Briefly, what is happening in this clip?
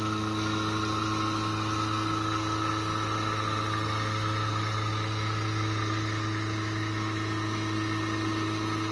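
CNC vertical milling machine cutting 6061 aluminium under flood coolant: the spindle and end mill give a loud, steady whine.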